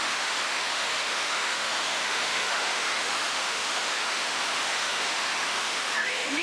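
Lata Iskandar waterfall: a steady rush of water cascading down its rock tiers.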